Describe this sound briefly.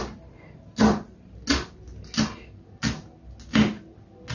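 Kitchen knife chopping fresh coriander on a plastic cutting board.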